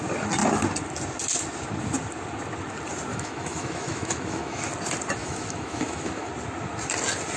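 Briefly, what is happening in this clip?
Cardboard packaging and plastic wrap of a pressure cooker box being handled: scrapes, knocks and rustles from the cardboard inserts and plastic.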